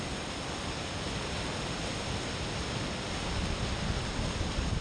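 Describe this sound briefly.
River in flood from typhoon rain, rushing and churning steadily, with gusty wind buffeting the microphone.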